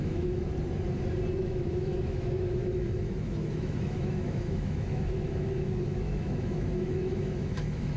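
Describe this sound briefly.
Caterpillar 973C track loader's diesel engine running steadily while working, heard from inside the cab: a loud, continuous low drone with a mid-pitched tone that wavers slightly up and down.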